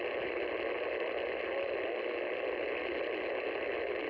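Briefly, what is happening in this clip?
Portable AM radio tuned to 620 kHz putting out a steady hiss of static with no programme audio.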